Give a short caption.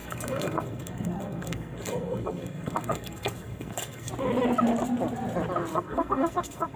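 A flock of hens and roosters clucking.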